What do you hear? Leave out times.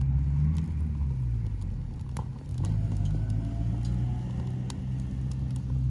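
Bamboo fire in a metal fire pot crackling and popping.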